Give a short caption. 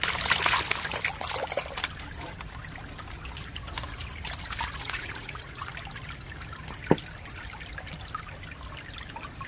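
Shallow creek trickling over stones, with several bursts of splashing as a dog runs through the water.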